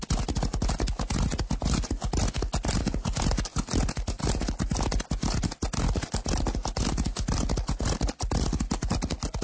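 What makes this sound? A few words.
horse hooves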